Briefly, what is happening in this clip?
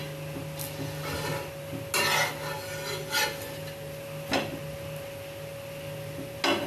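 Steel spatula scraping and clacking against a flat iron tawa griddle as the roat cakes are shifted and laid out, with a few sharp knocks.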